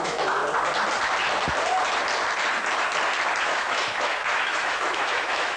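A hall audience applauding, a dense steady crackle of many hands clapping, with a single dull thud about a second in.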